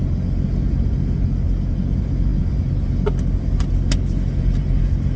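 Idling semi-truck engine heard from inside the cab: a steady low rumble and hum, with a few light clicks about halfway through.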